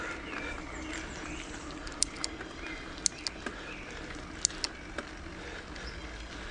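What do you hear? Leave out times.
Mountain bike climbing a steep hill: steady wind rumble on the microphone over tyre and drivetrain noise, with scattered sharp clicks.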